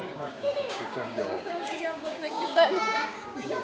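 Indistinct chatter of several people talking at once, with a high-pitched voice calling out about three seconds in.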